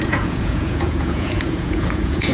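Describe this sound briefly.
A sheet of origami paper being folded and creased by hand: soft rustling and short, sharp crinkles and taps, scattered irregularly, as folds are pressed flat against the tabletop. A faint steady low hum lies underneath.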